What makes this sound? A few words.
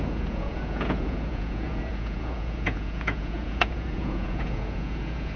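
car door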